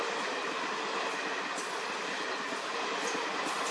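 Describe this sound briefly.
Maharajas' Express coaches passing close by at speed: a steady rush of wheels on rail.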